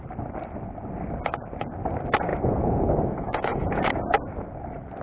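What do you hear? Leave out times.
Mountain bike rolling fast down a rocky dirt trail: a steady rush of tyres on dirt and gravel, broken by sharp clacks and knocks as the wheels strike stones and the bike rattles.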